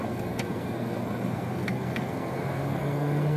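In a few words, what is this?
airplane engine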